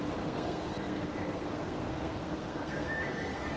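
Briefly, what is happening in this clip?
Indoor shopping-mall ambience.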